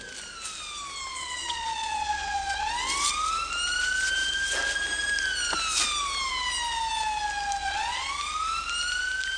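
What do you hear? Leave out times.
Emergency-vehicle siren in a slow wail.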